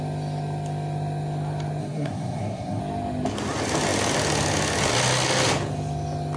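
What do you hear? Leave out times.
Industrial sewing machine stitching free-hand embroidery in loud runs.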